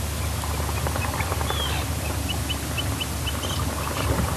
Sat on the rocks outside Nesbister Böd, Whiteness, Shetland Islands, UK - Listening to terns, wind, sheep and otters outside the camping böd
The böd at Nesbister is in a truly beautiful situation, a fifteen minute walk from where you can dump a car, perched at the edge of the water, at the end of a small, rocky peninsula. There is a chemical toilet and a cold tap there, and it's an old fishing hut. People who have stayed there in the past have adorned the ledge of the small window with great beach finds; bones, shells, pretty stones, pieces of glass worn smooth by the sea, and driftwood. There is a small stove which you can burn peat in, and I set the fire up, ate a simple dinner of cheese and rice cakes, then ventured out onto the rocks to listen to everything around me. Terns are the loudest thing in the evening by Nesbister, but the sheep who graze all around the peninsula were doing their evening time greetings, and the otters who live on a tiny island quite near to the böd were shyly going for their swims.